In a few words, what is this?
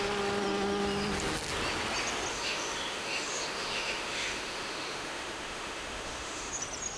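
bumblebee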